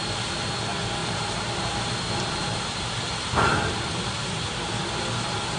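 Southern Pacific 4449, a GS-4 4-8-4 steam locomotive, hissing steadily as steam escapes around its running gear while it stands. A sudden louder burst comes just under three and a half seconds in and dies away quickly.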